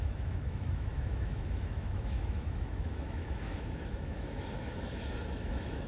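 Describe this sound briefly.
General Electric CF6-80C2 turbofans of an Airbus A300 freighter at takeoff power, a loud, steady low rumble through the takeoff roll and lift-off.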